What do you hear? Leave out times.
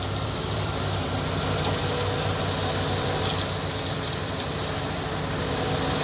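Dry-mix concrete batching plant running while it loads a transit mixer truck: the machinery makes a steady hum with several held tones, under a rushing hiss that swells at times.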